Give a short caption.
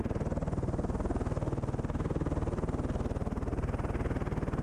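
Helicopter running close by with its main rotor turning: a loud, steady rush of turbine and rotor noise, with the rotor downwash buffeting the microphone.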